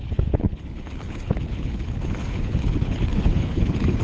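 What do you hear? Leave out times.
Mountain bike ridden fast downhill on a dirt and gravel trail: heavy wind noise on the microphone over tyre rumble, with the bike rattling and clattering over bumps.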